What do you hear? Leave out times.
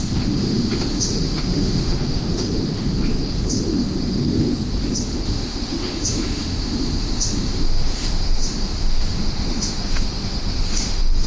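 Outdoor ambience.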